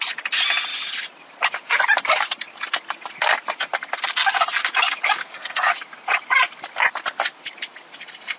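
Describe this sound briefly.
Hand tools and metal fasteners clicking, clinking and rattling in quick, irregular succession as a motorcycle's fuel tank is being unbolted.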